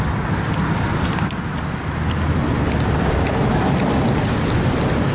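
A cat chewing and tearing at a freshly killed chipmunk, a run of sharp, irregular crunching clicks from bites into bone and flesh over a steady low outdoor hum.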